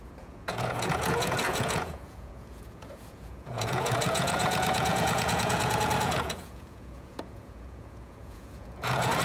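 Electric sewing machine running a straight seam through two layers of trouser fabric in three short runs of stitching with pauses between them, its speed rising and falling within each run.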